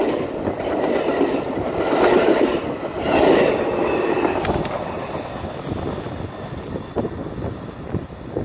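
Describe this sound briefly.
Horn of an approaching Amtrak passenger train.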